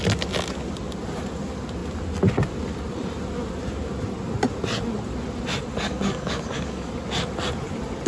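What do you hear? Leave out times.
Honeybees buzzing steadily around an opened hive, with a few sharp knocks and clunks as a wooden honey super is knocked loose and set down on another box.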